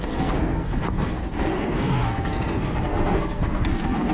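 Wind buffeting the microphone over the rumble of a fully rigid mountain bike's fat 27.5 x 3 in tyres rolling over dirt singletrack, with a few sharp clicks and rattles from the bike.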